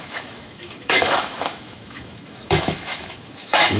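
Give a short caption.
Metal tongs tossing rice noodles, vegetables and shrimp in a stainless steel bowl.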